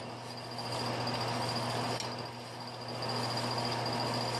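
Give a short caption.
Large metal lathe running as a hand file is held against the spinning stainless-steel threads to clean up their crests, a steady metal-on-metal rasp over the machine's hum.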